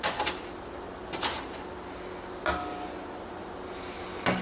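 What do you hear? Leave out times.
Stainless steel spring-release ice cream scoop clinking and scraping against a glass mixing bowl while scooping and packing sausage meat: clusters of sharp metal-on-glass clicks, some ringing briefly.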